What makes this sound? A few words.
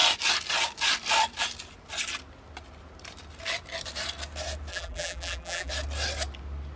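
scraping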